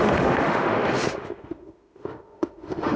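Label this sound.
tarp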